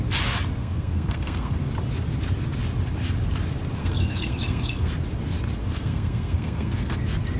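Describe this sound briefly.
Scattered knocks and clatter as the lawn edger is handled and set back upright on its wheels.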